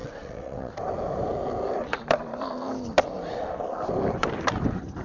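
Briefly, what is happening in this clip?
Skateboard wheels rolling on concrete in repeated runs, picked up close by a wireless mic worn by the skater. The rolling is broken by many sharp clacks of the tail popping, the board landing and hitting a concrete ledge during grind and slide attempts.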